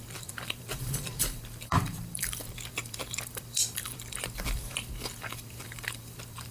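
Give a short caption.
Close-miked chewing and biting of sauce-glazed fried General Tso's chicken and rice, with wet mouth sounds and light crunches. Sharp clicks come irregularly throughout.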